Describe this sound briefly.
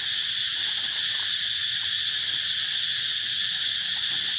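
Steady chorus of insects, high-pitched and even throughout, with no breaks.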